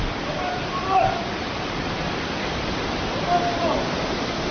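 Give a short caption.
Fast mountain stream rushing over rocks in a steady loud rush, heard close while wading through the rapids.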